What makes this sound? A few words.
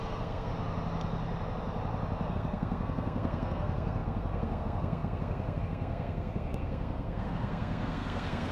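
helicopter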